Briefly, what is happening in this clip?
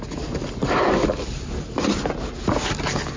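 Hands handling and turning over a cardboard keyboard box.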